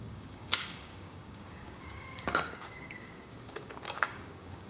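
Metal clinks of a car starter motor's parts being handled and pried apart by hand during disassembly: four short sharp clinks, the second with a brief metallic ring.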